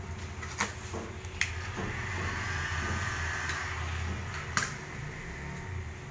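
Vinyl sticker film being pressed and folded by hand around the edge of a sign letter: three sharp clicks of the plastic and a rustling hiss in the middle, over a steady low rumble.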